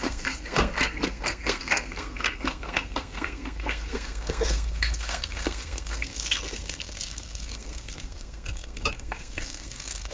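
Close-miked chewing of crispy fried chicken: a dense run of wet crunches and crackles that thins out toward the end.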